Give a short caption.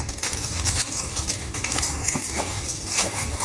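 Parcel packaging being handled and torn open, with irregular crinkling and crackling.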